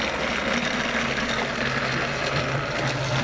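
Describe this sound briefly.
Battery-powered Trackmaster Royal Spencer toy train's small electric motor and gears whirring steadily as it runs along a wooden track.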